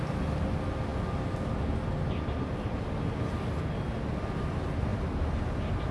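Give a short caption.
Steady low rumble of harbour-side outdoor ambience, with a faint on-and-off higher hum.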